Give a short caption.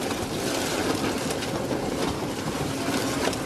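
Industrial twin-shaft shredder tearing up a van: a steady machine hum under continual crunching and sharp cracking as sheet metal, glass and plastic are ripped apart by the cutters.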